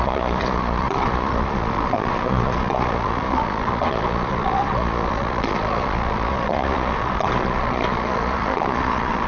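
A padel rally: the ball knocked back and forth by solid padel rackets and bouncing on the court, about a dozen sharp knocks at uneven intervals, roughly one a second.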